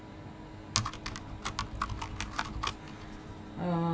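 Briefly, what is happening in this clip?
Typing on a computer keyboard: a quick run of about a dozen keystrokes.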